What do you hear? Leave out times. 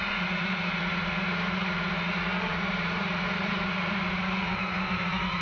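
DJI Phantom 1 quadcopter's motors and propellers running, a loud steady buzz heard from the GoPro mounted on the drone itself.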